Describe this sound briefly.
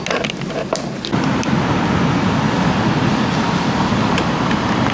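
Heavy thunderstorm rain.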